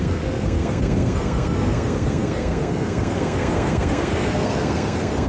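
Surf washing onto the beach, with wind buffeting the microphone in uneven low gusts.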